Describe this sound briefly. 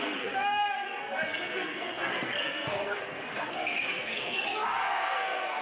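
Basketball game sound in a gym.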